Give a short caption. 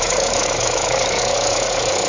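Homemade electric coconut grater with a DIY brushless motor, its spinning toothed grater head scraping the flesh of a half coconut with a steady rasping whir and rattle.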